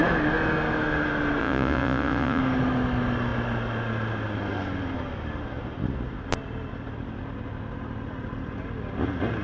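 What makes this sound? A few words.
motorcycle engine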